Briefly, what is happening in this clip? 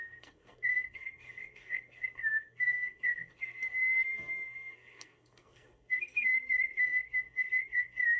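A person whistling a tune.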